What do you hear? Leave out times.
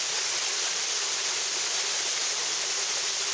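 Waterfall cascading over rocks close by: a loud, steady rush of falling water.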